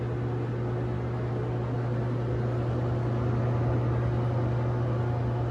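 Steady hum of a running ventilation fan: an even low drone with a faint whine, unchanging throughout.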